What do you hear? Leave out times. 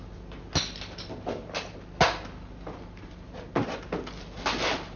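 Irregular knocks, thumps and scuffs of someone clambering up a wall and grabbing at a window frame.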